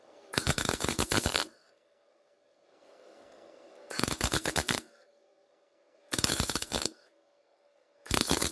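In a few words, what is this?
MIG welder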